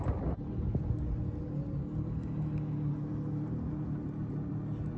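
Wind noise on the microphone for about half a second, then a jet ski engine idling steadily with an even low hum.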